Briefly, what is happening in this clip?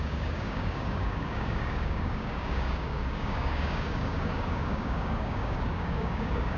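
Busy city street traffic.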